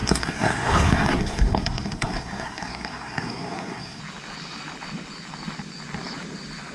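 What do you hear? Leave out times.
Baitcasting reel in use.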